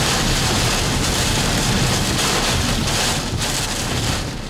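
Hurricane wind and heavy rain: a steady, loud roar of wind-driven rain with a rumbling, gusty low end, easing a little in the last second or so.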